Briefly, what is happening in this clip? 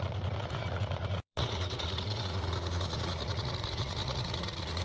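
Supercharged nitromethane funny car V8 idling steadily with a deep, even hum.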